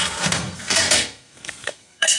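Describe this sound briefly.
Metal cookware and utensils clattering as they are handled and set down.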